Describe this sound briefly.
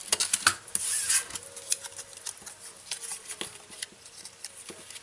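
Small pieces of cardstock handled by hand and pressed together.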